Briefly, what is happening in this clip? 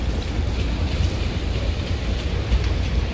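Steady low rumble of outdoor background noise, with faint light ticks over it.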